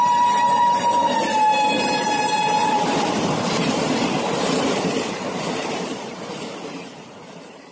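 A passenger train passes at speed. Its horn sounds for about three seconds and drops in pitch as the locomotive goes by. The rumble of the coaches follows and fades away near the end.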